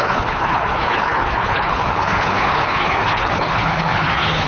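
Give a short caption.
Steady freeway traffic on a multi-lane interstate: tyre and engine noise of cars and trucks passing below, swelling and fading as vehicles go by.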